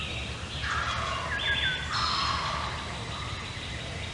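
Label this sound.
turkey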